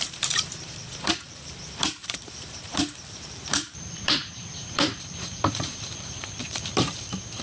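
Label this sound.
wood logs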